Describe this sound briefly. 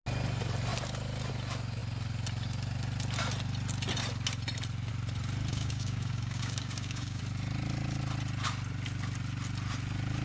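Four-wheeler (ATV) engine running under load as it drives off the blocks and pulls a tow-behind disc harrow through brushy, stony ground, with repeated sharp knocks and clatter from the disc over branches and stones. The engine pitch rises a little.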